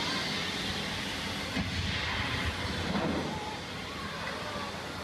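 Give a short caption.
Flame effects on a theme-park special-effects set.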